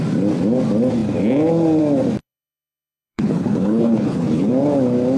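Kawasaki ZX-25R's 250 cc inline-four engine revved in repeated throttle blips, its pitch rising and falling; the sound drops out for about a second partway through, then the engine settles to a steady held note near the end.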